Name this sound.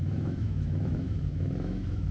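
motorcycle engine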